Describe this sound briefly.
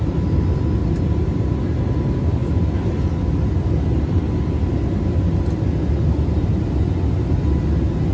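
Steady cabin drone of an Airbus A320 airliner in flight, heard from a window seat: a deep, even rumble of the engines and airflow with a faint steady whine above it.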